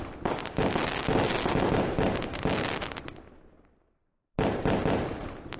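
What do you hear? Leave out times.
Aerial firework shells bursting in quick succession, a string of sharp bangs, each trailing off, packed closely together. The sound cuts out abruptly a few times between bursts.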